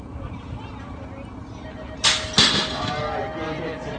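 BMX starting gate dropping: a short rush of noise, then one loud metal slam as the gate falls flat onto the start ramp, with a brief ringing after.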